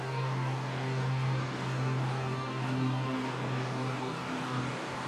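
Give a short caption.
Dornier 328 turboprop engines and propellers running as the aircraft moves along the runway: a steady low propeller drone with a few fainter overtones.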